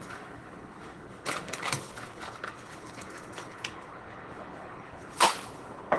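Hot oil in a wok frying flattened rice (chiura), with a steady sizzle. A few light metal clinks come about one and a half seconds in, and two sharp knocks near the end, the first of them the loudest.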